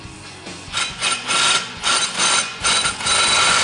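Milwaukee M18 Fuel cordless impact wrench hammering the 15 mm bolt of an exhaust tip clamp tight. It goes in several short runs starting about a second in, with the longest and loudest run near the end.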